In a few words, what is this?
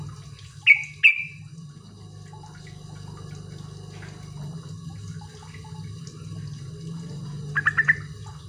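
bulbul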